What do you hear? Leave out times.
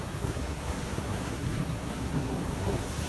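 Sea waves breaking and washing up the beach, with wind buffeting the microphone as a steady low rumble.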